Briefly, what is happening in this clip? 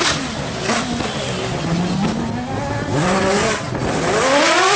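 A rally car's engine revving hard under full throttle, its pitch climbing and dropping again and again with gear changes and lifts off the throttle. The sound breaks off abruptly several times between short passes.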